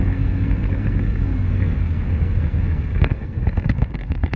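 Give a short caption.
Polaris RZR XP 1000 side-by-side's twin-cylinder engine running at speed, with wind on the microphone. Rattles and knocks come from the dirt and gravel track.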